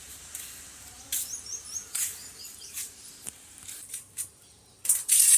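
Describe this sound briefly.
Scattered light clicks and handling knocks.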